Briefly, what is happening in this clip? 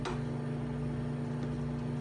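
Steady low hum of a kitchen appliance motor.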